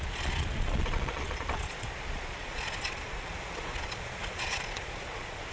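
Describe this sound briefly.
Footsteps crunching through dry leaf litter and twigs in short scattered bursts.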